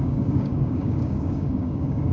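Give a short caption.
Car driving along a road, heard from inside the cabin.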